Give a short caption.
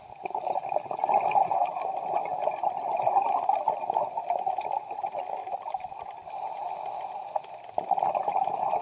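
A scuba diver's breathing through a regulator, heard underwater: a short hiss on each inhale.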